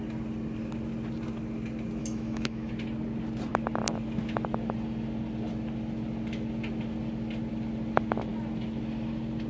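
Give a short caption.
A steady low electrical hum.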